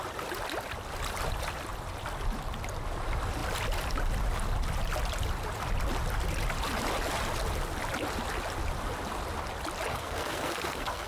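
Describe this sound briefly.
Aquarium water trickling and gurgling steadily.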